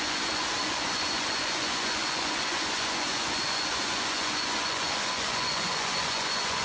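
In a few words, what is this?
turboshaft engine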